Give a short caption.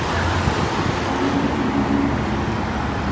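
Steady road traffic: the engines and tyres of a line of cars, SUVs and vans driving past on a multi-lane city road, a continuous rumbling hum.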